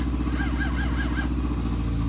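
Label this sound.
motorcycle starter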